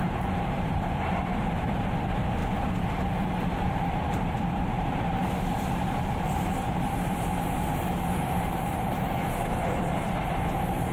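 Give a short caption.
Sagami Railway 8000 series electric train under power.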